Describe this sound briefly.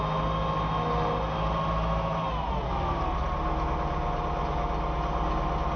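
County tractor's diesel engine running steadily while ploughing, heard from inside the cab.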